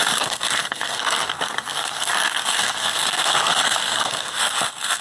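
Plastic courier mailer bag crinkling and crackling as hands pull at it and tear it open.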